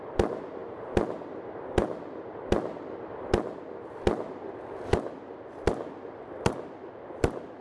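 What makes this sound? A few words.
rifle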